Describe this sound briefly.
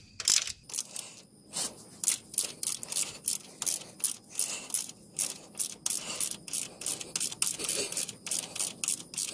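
Hand socket ratchet clicking in quick runs of strokes as bolts on a rear motor mount are tightened.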